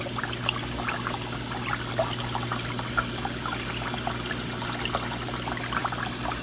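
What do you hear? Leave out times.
Reef aquarium water circulation: a steady trickling and splashing of falling water, over a constant low hum of the tank's pumps.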